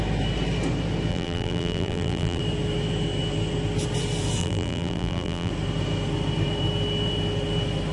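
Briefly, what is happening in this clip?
Log truck's diesel engine running steadily to drive its hydraulic knuckleboom log loader as the crane lifts and swings logs off the deck, with a thin high whine over the engine.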